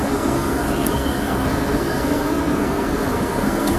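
Steady mechanical rumble with a low hum, unchanging throughout.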